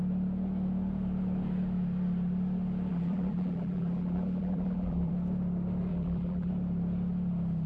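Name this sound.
UTV engine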